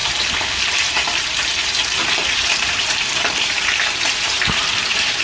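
Chicken breasts frying in hot oil in a skillet: a steady sizzle sprinkled with sharp pops of spitting oil, the loudest pop right at the start and another about four and a half seconds in.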